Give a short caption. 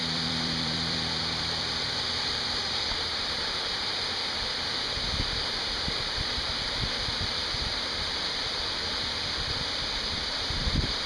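Steady rush of a small waterfall spilling over rock ledges, with a few short low thumps.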